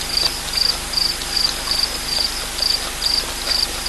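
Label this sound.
insect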